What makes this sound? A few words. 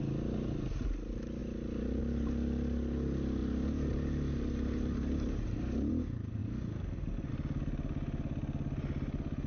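motorcycle engine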